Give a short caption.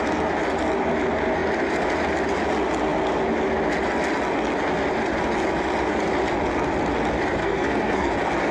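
NASCAR Cup Series stock cars racing around the track at speed, their V8 engines making a loud, steady drone.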